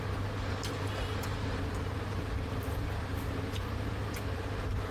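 Steady low background hum with an even noise haze and a few faint ticks.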